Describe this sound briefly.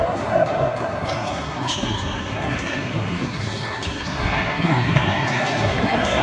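A basketball bouncing on a hardwood gym floor during play, mixed with the voices of players and spectators, echoing in a large gym.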